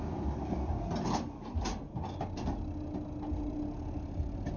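Sonalika 750 diesel tractor engine running under heavy load as it tows loaded trolleys, with a run of knocks and rattles in the middle and a steady hum coming in a little after halfway.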